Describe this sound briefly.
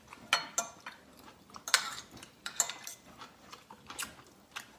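A person chewing and biting food close to the microphone, with scattered wet mouth smacks and sharp clicks, a few of them much louder than the rest.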